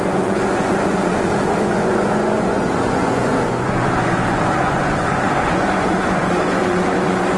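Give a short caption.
Mercedes-AMG C-Class V8 engine on a race track.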